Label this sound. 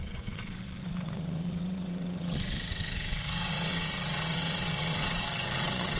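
scroll saw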